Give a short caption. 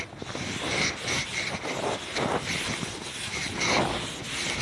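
Cloth wiping across a chalkboard in repeated, irregular strokes as the board is erased.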